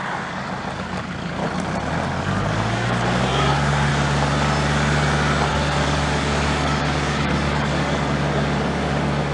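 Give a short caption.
Kubota L4701's four-cylinder diesel engine running as the tractor drives.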